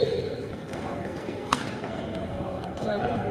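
Badminton racket strikes on a shuttlecock during a rally: two sharp hits, one about one and a half seconds in and one near the end.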